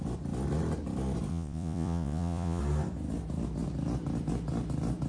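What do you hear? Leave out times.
Classic Volkswagen Beetle engine, run with the engine lid propped open, revving as the car pulls away and drives off. Its pitch rises and falls with several revs.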